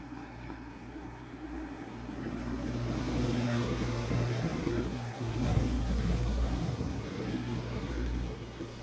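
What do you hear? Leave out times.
A 1995 Bard 5-ton wall-hung heat pump running in heat mode: a steady low compressor hum with the outdoor fan moving air through the coil.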